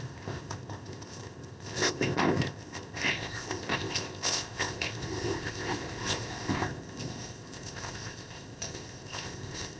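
Parcel packaging being handled and unwrapped by hand: irregular crinkling, rustling and tearing, loudest between about one and a half and three and a half seconds in, then fainter handling.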